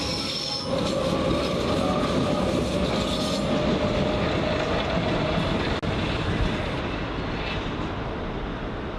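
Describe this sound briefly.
Hamburg S-Bahn electric train pulling away past the platform: a whine rising slowly in pitch over wheel-on-rail noise.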